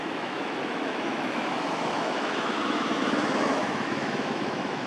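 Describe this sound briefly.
Steady rushing outdoor background noise with no clear single source.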